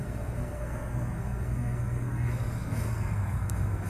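Steady low drone of a vehicle engine running nearby, swelling slightly about a second in.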